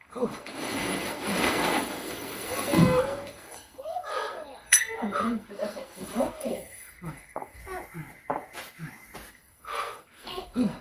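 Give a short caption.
A man breathing hard and gasping from exertion, in short ragged breaths.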